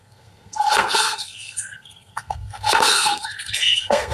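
Kitchen knife chopping through a raw pumpkin: two sharp chops about two seconds apart, each followed by a short crunching sound as the blade goes through the hard flesh.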